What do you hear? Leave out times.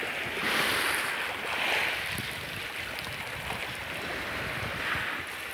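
Small sea waves lapping and washing over a pebble shore.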